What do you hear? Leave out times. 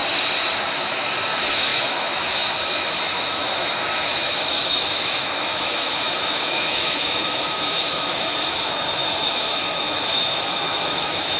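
F-35B's jet engine whining steadily with high-pitched tones, slowly growing quieter.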